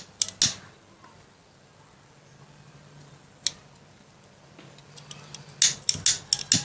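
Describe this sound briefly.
Sharp clicks and snips from hand tools working electrical wire, in five short clusters of several quick strokes each, over a faint steady low hum.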